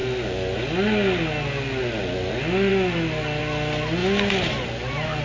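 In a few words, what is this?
motor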